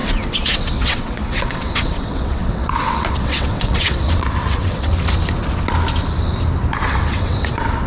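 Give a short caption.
Pickleball paddles striking the hard plastic ball in a rally: a quick run of sharp pops, each with a short ring.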